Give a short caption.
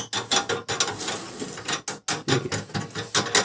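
Quick irregular metallic clicks and scraping as the screw holding a burner of an LPG gas stove is undone.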